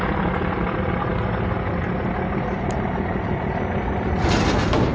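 Diesel engines of river passenger launches running steadily, a low constant hum heard from on deck as two launches run side by side. A rushing hiss joins in near the end.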